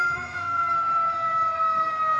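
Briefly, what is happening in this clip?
Fire engine and ladder truck sirens overlapping.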